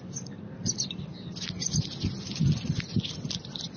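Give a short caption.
Toothbrush bristles scrubbing a dirty metal angle-grinder part wet with cleaning liquid, a hissy scratching in repeated strokes with short pauses.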